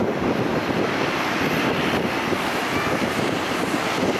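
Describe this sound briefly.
Bombardier Q400's two Pratt & Whitney PW150A turboprops and six-bladed propellers running at taxi power as the airliner rolls slowly: a steady, dense drone with a faint propeller hum underneath.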